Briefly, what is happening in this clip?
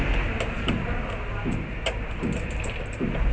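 Scattered small clicks and taps of hands and a small tool working wires and a circuit board at a photo beam sensor's terminal screws.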